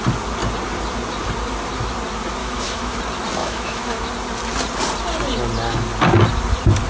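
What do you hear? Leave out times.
Honeybees from a freshly installed package buzzing steadily around a top bar hive, still unsettled in their new home.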